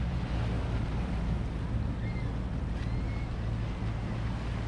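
Outboard motor on a small aluminium jon boat running steadily underway, a low hum under the rush of water along the hull and wind noise on the microphone.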